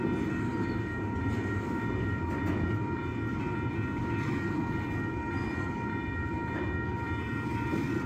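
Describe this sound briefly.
Double-stack intermodal container train rolling steadily past: a continuous rumble of well cars on the rails, with a steady high ringing tone held over it.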